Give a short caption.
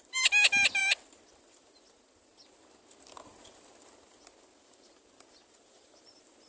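Myna birds at the nest.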